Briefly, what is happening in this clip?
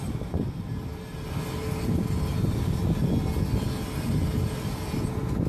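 Steel lashing chains clinking and a ratchet load binder being worked to tension the chain, over a steady low machinery rumble with a constant hum.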